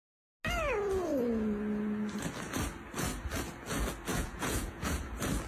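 Orange tabby cat vocalising: one long meow that slides down in pitch and holds, then a quick run of short, noisy cries, about three a second.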